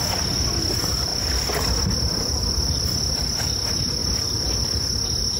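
Steady high-pitched chorus of crickets, with a single light knock about one and a half seconds in as the hive's cover is set down on the wooden stand.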